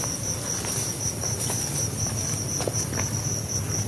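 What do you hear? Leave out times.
Forest insects trilling in a faint, steady, high-pitched fast-pulsing drone.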